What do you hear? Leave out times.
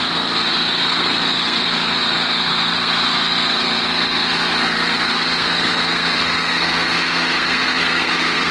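Single-cylinder 163 cc four-stroke spark-ignition engine running steadily at constant speed, belt-driving a three-phase generator as a range extender, exhausting through a motorcycle muffler.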